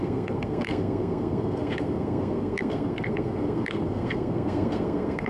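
Hunter Allendale ceiling fan running quietly with a steady low whir, with a handful of sharp clicks scattered at uneven intervals.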